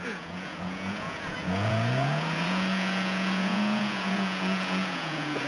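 Kia SUV's engine revving hard as it tries to drive out of a muddy ditch. The revs climb about one and a half seconds in, hold high for a few seconds, then fall away, with a few short sharp sounds near the end.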